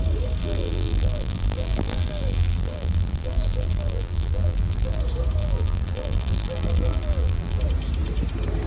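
Pigeons cooing in a steady run of short, arching low notes over a steady low rumble, with a couple of quick high chirps from a small bird.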